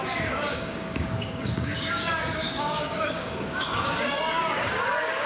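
Live basketball game sound in a gym: a ball dribbling on a hardwood court, with short squeaks of sneakers and the voices of players and spectators.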